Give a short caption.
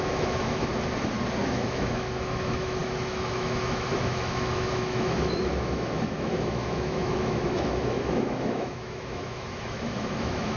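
Inside a Meitetsu 6000 series resistance-controlled electric train running between stations.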